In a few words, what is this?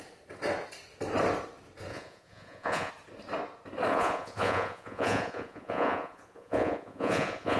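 wood knocking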